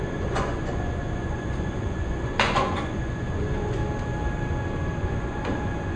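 Metal clamps knocking against a wooden bending form while a steamed ash canoe stem is clamped in place: three sharp knocks, the loudest about two and a half seconds in, over a steady low rumble.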